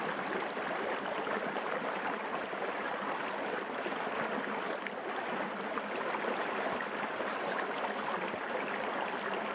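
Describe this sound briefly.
Small shallow stream running over and around rocks, a steady babble of flowing water.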